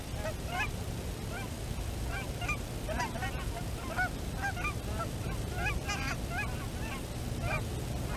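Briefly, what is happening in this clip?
A flock of geese honking: many short, overlapping calls throughout, over a steady low rumble.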